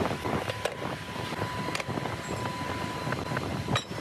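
Steady rumble of workshop machinery with a faint high steady whine, broken by a few sharp clanks of steel rail pieces being handled, the loudest near the end.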